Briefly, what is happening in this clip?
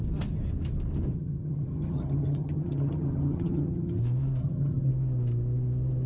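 Rally car engine heard from inside the cabin on a snowy gravel stage.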